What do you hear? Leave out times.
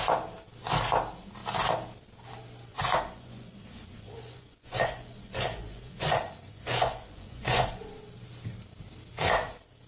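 Kitchen knife chopping a peeled onion on a wooden cutting board.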